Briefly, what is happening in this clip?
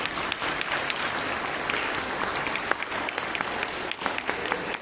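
Audience applauding steadily.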